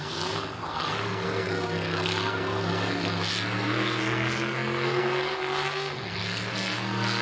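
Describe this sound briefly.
Mega mud truck engine on open upright headers, revving hard and falling back again and again as the truck throttles through the mud obstacle course.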